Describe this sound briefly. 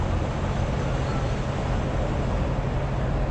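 Parked semi-trucks' diesel engines idling: a steady low drone with a few faint clicks over it.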